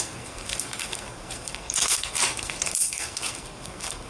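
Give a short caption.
Slime mixed with crushed eyeshadow and sprinkles being stretched, folded and squeezed by hand, giving irregular sticky pops and snaps with a few louder ones.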